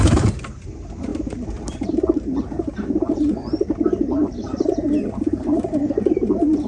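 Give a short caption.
Domestic pigeons cooing, a low rolling warble repeated over and over.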